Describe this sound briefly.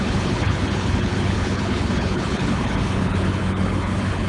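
Light aircraft's piston engine and propeller heard from inside the cabin in flight: a loud, steady low drone with an even rushing hiss over it.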